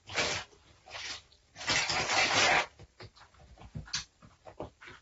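Handling noises of a small medicine bottle and its dropper: two stretches of rustling, the second and louder one lasting about a second, then a run of small scattered clicks.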